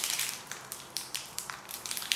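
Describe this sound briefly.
A small shiny packet of glitter crinkling and crackling in the fingers as it is worked at to open it, in quick irregular crackles.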